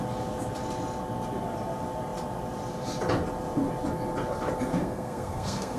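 227 series electric train's steady equipment hum, holding one pitch, with a short knock about three seconds in and another near the end.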